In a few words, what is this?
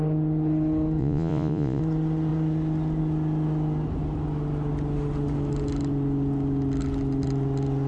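car engine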